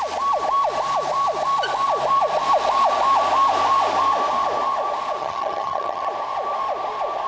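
Ambulance siren wailing in a fast, even yelp: a tone that sweeps down again and again, about four times a second, on a 119 ambulance arriving for a carbon-monoxide casualty.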